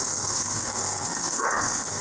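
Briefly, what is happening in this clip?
Water spraying from a garden hose onto grass.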